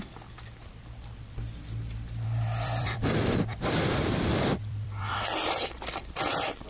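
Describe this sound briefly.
Instant cup udon noodles being slurped in loud, quick sucking bursts, two clusters of them separated by chewing. Between the clusters come a short hummed vocal sound and a longer breathy rush of air.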